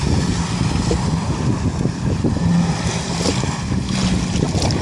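Jet ski engine running at speed as the craft turns and comes closer, a steady hum under rushing water spray and wind buffeting the microphone.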